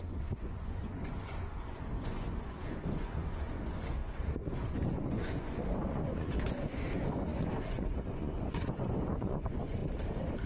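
BMX tyres rolling over a concrete skatepark, with wind rumbling on the microphone and scattered clicks and knocks from the bike.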